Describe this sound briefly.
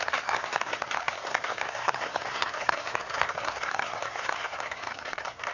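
Applause.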